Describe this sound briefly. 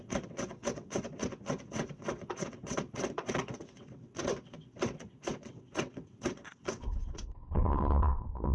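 Ratchet wrench clicking in quick, even strokes as the nuts are run down onto the anchor cleat's mounting screws.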